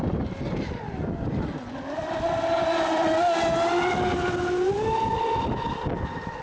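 Electric drive of a radio-controlled speedboat on the water giving a steady whine with overtones, which steps up to a higher pitch partway through as the throttle is raised.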